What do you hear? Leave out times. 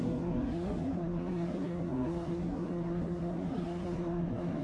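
Motorboat engine running at a steady, unchanging speed, a constant low hum over a rushing noise, as the boat travels out to sea.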